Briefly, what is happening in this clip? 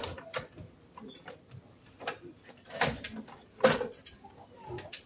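Metal breaker-panel cover being fitted onto an old panel box: irregular clicks, taps and short scrapes of sheet metal against the box as it is shifted and lined up.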